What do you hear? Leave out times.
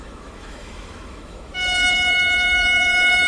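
Electric locomotive horn.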